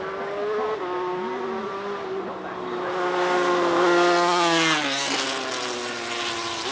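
Racing motorcycle engine held at fairly steady revs as the bike passes close by. It grows louder to a peak about four to five seconds in, then drops in pitch as it moves away.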